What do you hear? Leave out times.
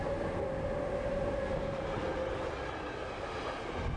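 Electric-hauled freight train of trailer-carrying wagons passing close by.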